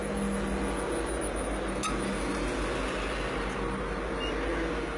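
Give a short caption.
Cat 140M motor grader's diesel engine running steadily, heard from inside the operator's cab as the blade is worked.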